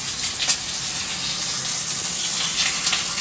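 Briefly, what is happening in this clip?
Slices of tofu sizzling as they pan-fry in oil in a skillet.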